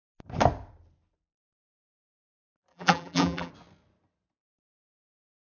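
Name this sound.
appliance door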